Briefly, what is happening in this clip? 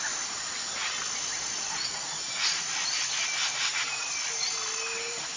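Nature ambience: steady high-pitched insect chirring.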